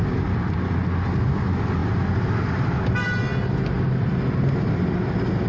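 Steady engine and road rumble heard from inside a car driving at highway speed. A brief car horn toot sounds about three seconds in.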